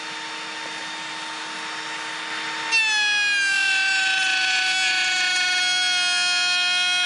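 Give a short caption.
Milwaukee M18 cordless compact router running in a router table with its dust-extraction attachment fitted.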